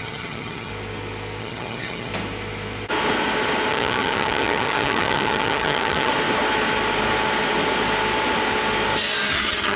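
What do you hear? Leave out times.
Tractor-driven firewood processor at work: the Massey Ferguson 1020 tractor's engine runs steadily.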